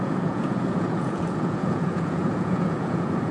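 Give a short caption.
Car driving at speed, heard from inside the cabin: a steady engine hum with road and tyre noise.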